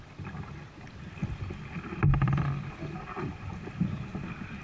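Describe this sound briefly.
Plastic kayak being paddled slowly through weed-covered canal water: paddle strokes, swishing and light rustling against the hull.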